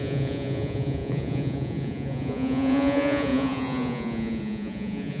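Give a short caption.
Racing motorcycles passing one after another at speed.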